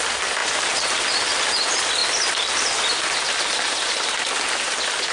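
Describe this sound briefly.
Steady rain pattering.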